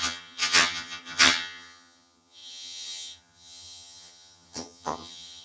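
Metal tools clinking and clattering against a bicycle wheel hub and on a metal workbench: a quick run of sharp clanks in the first second and a half, then a soft hiss, then a few more knocks near the end.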